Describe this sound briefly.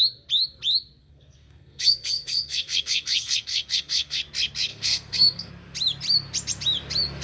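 Caged meranti songbird singing continuously.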